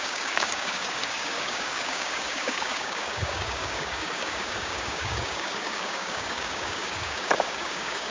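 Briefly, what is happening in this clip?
Shallow river running fast over rocks, a steady rush of water, with a few sharp knocks of river stones being set in place.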